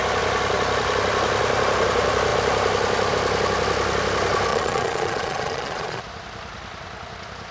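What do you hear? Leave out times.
Vintage tractor engines running under ploughing.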